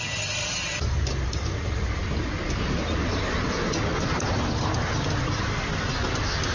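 A high hiss cuts off about a second in and gives way to a steady low rumble of street traffic, with scattered light metal clicks of tongs on the grill.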